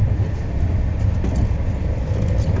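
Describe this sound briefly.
Steady low rumble of an express train's passenger coach running at speed, heard from inside the coach.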